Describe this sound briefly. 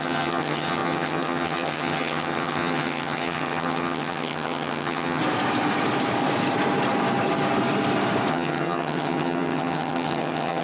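Tap water running steadily from a flexible hose faucet onto a cutting board and into a stainless steel sink as a gutted porcupinefish is rinsed, with scattered small wet knocks of the fish being handled.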